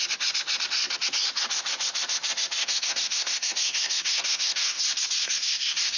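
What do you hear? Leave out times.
Sandpaper on a hand sanding block rubbed back and forth in quick, even strokes over cured body filler on a car roof, knocking the filler down before primer.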